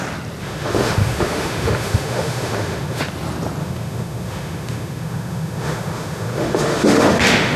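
Footsteps and shuffling on a portable pitching mound as a baseball pitcher steps on and comes set. Near the end there is a louder burst of sound as he strides down the mound and throws.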